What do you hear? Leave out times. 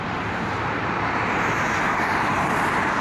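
A road vehicle driving past.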